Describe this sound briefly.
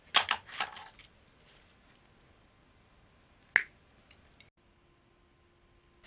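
Insulated electrical wire being pulled and untangled from a coil, rustling and scraping in two bursts.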